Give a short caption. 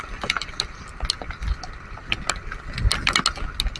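Raindrops tapping irregularly on a motorcycle-mounted camera and windscreen while riding in rain.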